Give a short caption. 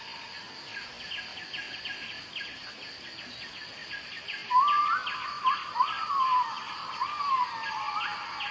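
Natural ambience of insects and birds: a steady high insect hum with a regular, rapid chirping.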